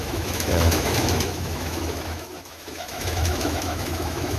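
Domestic pigeons cooing in the loft, low coos coming and going with a brief lull about halfway through.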